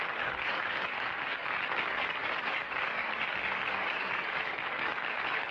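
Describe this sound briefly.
Studio audience applauding steadily, a dense even clapping that neither builds nor fades.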